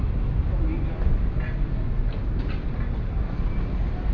中山區大直里, Taipei City - Walking across the different streets
Walking across the different streets, Traffic Sound, Sunny mild weather
Please turn up the volume
Binaural recordings, Zoom H4n+ Soundman OKM II